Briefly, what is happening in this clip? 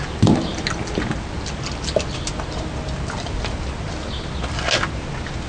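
A Kelpie–German Shepherd–wolf mix dog chewing raw meat on concrete: irregular wet crunches and sharp snaps of teeth through flesh and bone.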